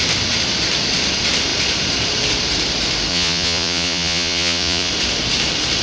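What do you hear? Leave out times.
Steady, even hiss of outdoor background noise with no distinct sounds and no thunder.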